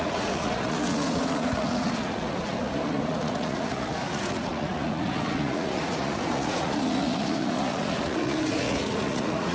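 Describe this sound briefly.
A pack of super late model stock cars racing on a short oval, several V8 engines running hard at once. The engine notes rise and fall over and over, the pitch dropping as each car passes.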